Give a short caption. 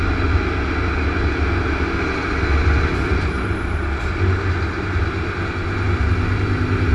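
Truck's diesel engine and tyre noise heard from inside the cab while cruising on a motorway: a steady deep rumble with a fainter engine hum that shifts a little in pitch.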